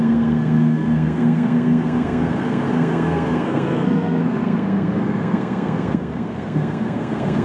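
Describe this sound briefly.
Class 221 Voyager diesel-electric multiple unit pulling out and passing close by, its underfloor diesel engines running under power as the coaches roll past.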